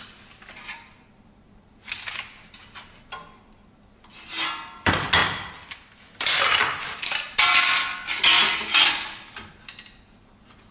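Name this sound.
steel plate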